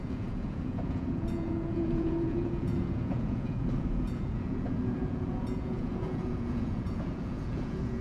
Hafenviertel, Linz, Österreich - bahnübergang
bahnübergang, haben linz